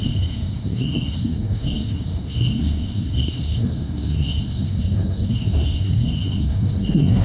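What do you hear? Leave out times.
Chorus of night insects.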